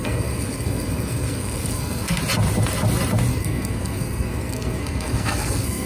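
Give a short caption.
Burger patties sizzling steadily on a hot cast iron griddle.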